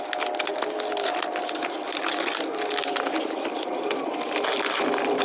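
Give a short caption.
Crinkling and rustling of a lawn sweeper hopper's fabric cover being handled over its metal rod frame.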